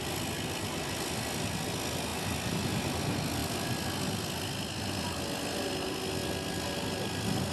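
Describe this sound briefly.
Cessna Caravan floatplane's turboprop engine starting.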